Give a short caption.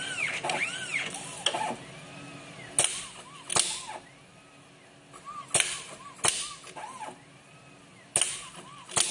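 Automatic wire stripping and bending machine running its cycle: its motors whine in quick sweeps that rise and fall in pitch, one move after another.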